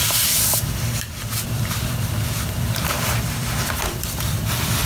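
Handling noise from a hand on a PowerBook 1400's plastic case: a brief rubbing rush in the first second, then a few light clicks. A steady low hum runs underneath.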